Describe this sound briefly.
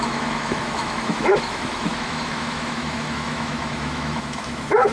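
Rooster crowing.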